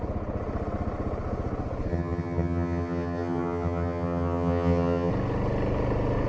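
Yamaha Grizzly 700 ATV's single-cylinder engine running steadily as the quad rides along.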